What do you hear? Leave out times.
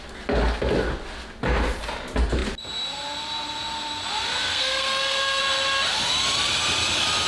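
Several knocks and thumps.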